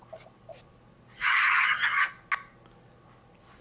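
A person's short breathy exhale, like a voiceless laugh in a few quick pulses, about one and a half seconds in, followed by a single sharp click.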